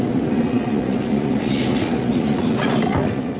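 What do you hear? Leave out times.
Steady hum of commercial kitchen equipment, with scattered knocks and light clatter of items being handled.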